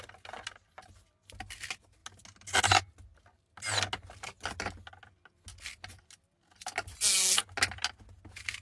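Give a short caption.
Woodworking at a bench: short runs of a cordless power tool, one sliding down in pitch, among knocks and scrapes of wooden battens handled and laid on the workbench.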